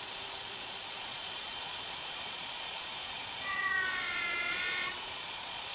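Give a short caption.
CNC router spindle running with a dovetail bit, cutting dovetails in mahogany: a steady high whine.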